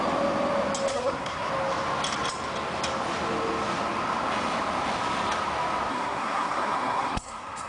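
Steady mechanical drone with a faint humming tone, from a running machine, with a few light metallic clicks of a wrench on a motorcycle's rear chain adjuster bolt in the first half. The drone drops abruptly in level about seven seconds in.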